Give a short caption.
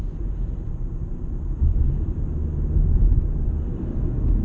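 Toyota Camry Hybrid on the move: a steady low rumble of road and drive noise.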